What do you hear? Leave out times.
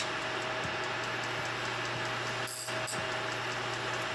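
Butter and garlic sizzling gently in a stainless steel skillet as a steady soft hiss over a low hum, with a metal utensil moving in the pan.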